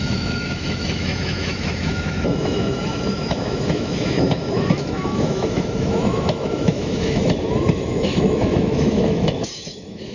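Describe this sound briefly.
Passenger train running round a curved railway viaduct, its wheels squealing on the curve over the rumble and clatter of the coaches on the rail joints.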